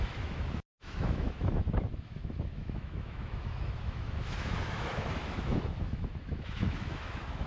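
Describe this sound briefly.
Small sea waves breaking and washing up on a sandy beach, with wind buffeting the microphone.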